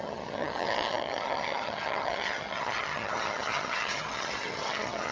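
Electric ducted-fan model jet flying at a distance: the impeller gives a steady rushing whine, with a louder pass dying away just at the start.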